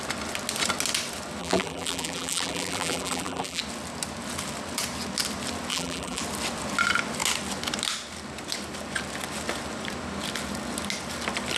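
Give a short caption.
Food-preparation handling noise: irregular clicks, clinks and knocks of hard objects being handled.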